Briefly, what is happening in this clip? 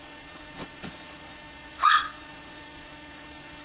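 Steady electrical mains hum made of several held tones.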